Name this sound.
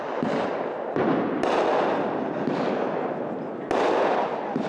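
fireworks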